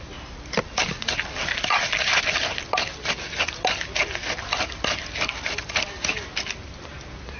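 Wooden pestle pounding and stirring chilli paste in a wooden mortar: irregular dull knocks with wet mashing in between, starting about half a second in and stopping about a second before the end.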